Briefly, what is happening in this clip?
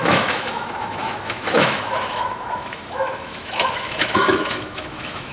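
A handful of sharp knocks and clacks of hard parts being handled under a car, with some rustling between them.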